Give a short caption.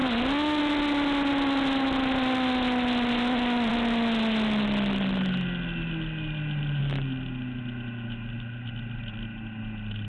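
Sport motorcycle engine heard onboard at high revs with wind noise.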